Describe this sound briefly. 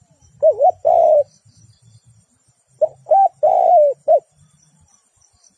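Spotted dove cooing in three phrases of low, rolling coos. The first phrase has two notes; the next two have four notes each.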